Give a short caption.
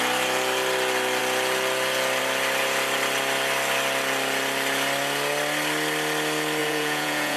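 Portable fire pump's engine running flat out while pumping water through the hoses to the nozzles.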